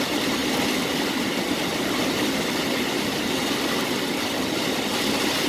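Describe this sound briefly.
Heavy rain on a moving car, heard from inside the cabin: a steady, loud wash of rain on the roof and windshield and tyres on the wet road.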